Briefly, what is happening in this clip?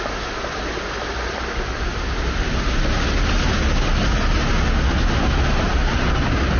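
City road traffic on wet streets.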